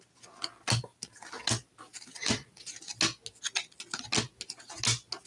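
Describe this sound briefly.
A stack of Bowman baseball trading cards being thumbed through one at a time.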